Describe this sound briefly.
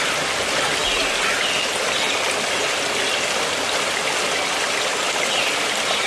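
A stream running steadily.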